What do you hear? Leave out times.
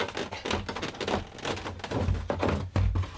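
Handling noise as a plastic shower pan is lifted out of its wooden stud framing: irregular knocking, scraping and rustling.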